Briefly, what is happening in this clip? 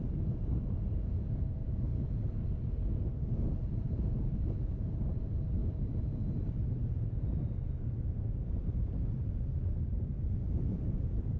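Steady wind buffeting a microphone mounted on an ATV moving at road speed, with the ATV's engine running steadily underneath.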